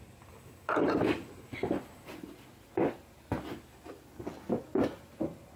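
Hand tools being picked up and set down: a brief clatter about half a second in, then a series of short, light knocks and clicks.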